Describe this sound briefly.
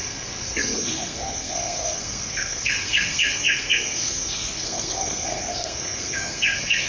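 Outdoor insect and bird ambience.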